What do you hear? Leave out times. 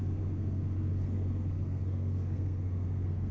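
MWM 6.12 TCE six-cylinder turbo-diesel of a VW 17.230 EOD bus pulling along at road speed, heard from inside the cabin as a steady low drone.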